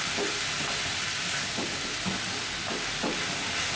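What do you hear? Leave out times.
Cabbage and enoki mushrooms sizzling in a frying pan, a steady hiss. Chopsticks stir them.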